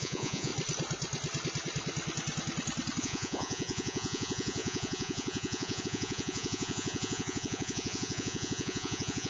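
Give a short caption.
3 hp Briggs & Stratton single-cylinder engine on a Lil Indian mini bike, running steadily through a straight pipe. In the last moment it is covered by a loud hiss.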